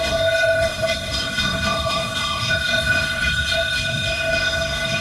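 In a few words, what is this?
steam locomotive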